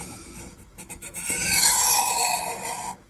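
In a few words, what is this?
honing rod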